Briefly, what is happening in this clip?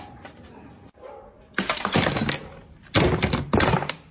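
Electric hammer drill being taken apart by hand: scattered clicks, knocks and scrapes of its plastic housing, screws and trigger switch being handled.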